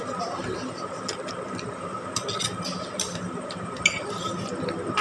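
Eating at a table: small clicks and taps of a fork on steel plates, with a louder clatter near the end, over a steady faint hum.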